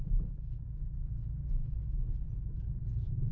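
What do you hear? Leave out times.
Car engine and road noise heard from inside the cabin, a steady low rumble at low speed.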